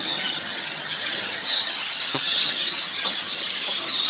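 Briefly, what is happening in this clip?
Caged finches chirping and twittering, short high calls overlapping one after another throughout, with a few sharp knocks from the cage now and then.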